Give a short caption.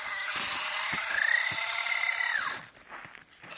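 Electric RC buggy's motor whining, its pitch rising and falling as the car speeds up and slows down. It comes in three runs.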